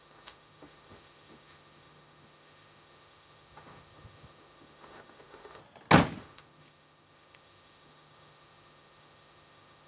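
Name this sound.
car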